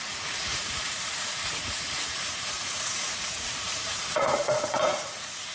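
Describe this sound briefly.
Kwetiau rice noodles and greens stir-frying in a nonstick frying pan as it is tossed, with a steady sizzle.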